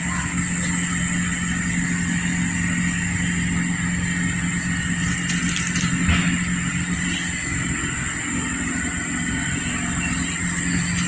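Steady low background hum with a faint high-pitched whine over it, and a faint click about five and a half seconds in.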